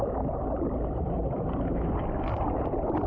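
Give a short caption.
Wind and sea noise on the microphone.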